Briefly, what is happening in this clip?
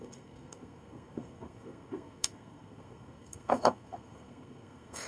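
Small plastic LEGO pieces being handled and pressed together.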